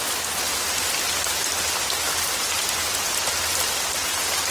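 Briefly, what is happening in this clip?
Steady rain falling, with the ticks of single drops heard through the even hiss.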